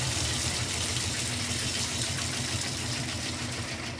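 A steady engine-like motor sound with a low rumble and hiss, running evenly.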